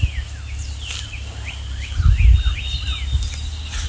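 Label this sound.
digging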